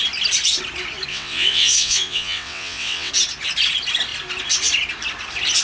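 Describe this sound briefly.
Birds chirping and squawking: many short, irregular calls.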